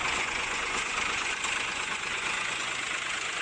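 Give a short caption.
Sonalika DI-745 III tractor's diesel engine running steadily as the tractor moves slowly.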